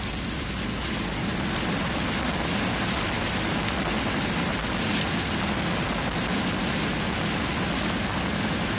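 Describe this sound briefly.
Cabin noise of a Boeing 737-800 in its landing rollout: a loud, steady roar of the CFM56 engines in reverse thrust and the wheels rumbling on the runway.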